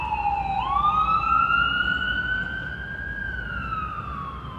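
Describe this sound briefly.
An emergency vehicle's siren wailing.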